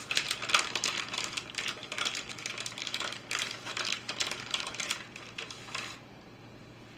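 Plastic bag crinkling and crackling as it is squeezed and folded in the hands; the crackle stops about two-thirds of the way through.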